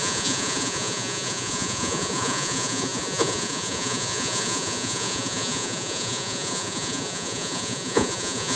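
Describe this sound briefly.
Cubes of chicken sizzling in hot oil in a pressure cooker, a steady hiss, with scattered clicks and scrapes from a metal slotted turner stirring them against the pan's bottom.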